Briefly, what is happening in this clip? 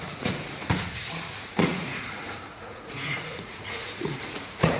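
Two fighters grappling on a training mat: bodies shuffling and scuffing, with a few dull thumps of bodies and feet hitting the mat.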